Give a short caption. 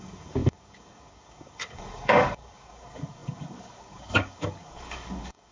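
Carved wooden model parts knocking against each other and against the bench as they are handled and set down: a series of short knocks and clatters.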